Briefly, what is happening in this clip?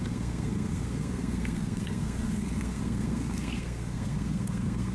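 Domestic cats purring at close range: a steady, low, evenly pulsing rumble, with a few faint ticks.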